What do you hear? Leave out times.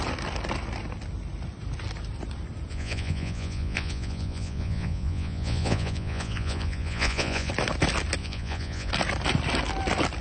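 Plastic snack-cake wrappers crinkling and tearing as macaques grab and rip open the packets. The crackling comes in irregular bursts.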